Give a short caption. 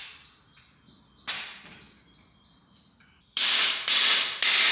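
Hammer blows on a camshaft bearing installation tool, driving a new cam bearing into an LS V8 engine block's cam bore.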